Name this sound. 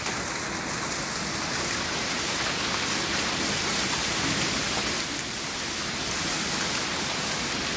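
sleet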